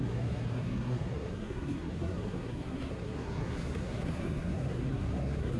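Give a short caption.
Riding inside a city bus in traffic: a steady engine and road rumble, with a whine that rises in pitch several times as the bus pulls away and speeds up.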